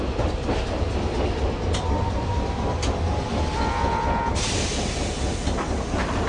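Hankai Tramway Mo161 tram running, heard from inside the cab: the steady low rumble of its nose-suspended traction motors and gearing, with rail-joint clicks. A whining tone comes in about two seconds in, and a short burst of hiss follows about four seconds in.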